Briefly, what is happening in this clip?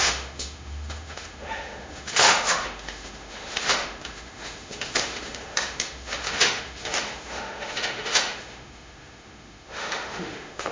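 Paper envelope being opened and handled: a dozen or so irregular, short rustles and light knocks.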